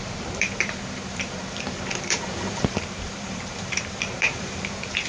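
Cat eating dry kibble: scattered faint crisp crunches and clicks, a few of them close together near the end.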